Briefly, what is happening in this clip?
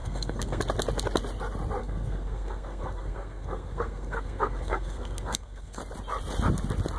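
Goats running about on soft, muddy pasture: scattered hoof thuds and rustling.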